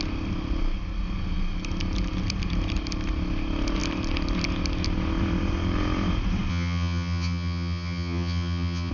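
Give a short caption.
Motorcycle engine running steadily under way.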